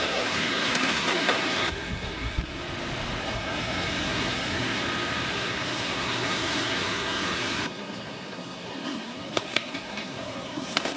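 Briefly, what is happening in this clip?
Automated fish cake (eomuk) making machinery running with a steady mechanical hum.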